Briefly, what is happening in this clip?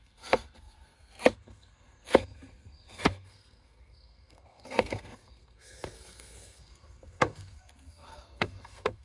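Steel cleaver chopping lemongrass and a root on a wooden board.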